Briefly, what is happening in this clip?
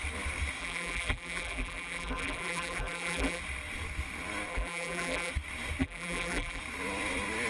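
Dirt bike engine revving up and down as the bike is ridden fast over a sandy trail, under a heavy low rumble of wind on the microphone and scattered knocks from the bumps.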